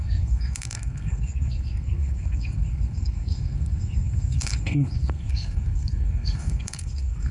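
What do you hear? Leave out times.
Hands working through a freshwater pearl mussel's flesh and shell to pick out pearls.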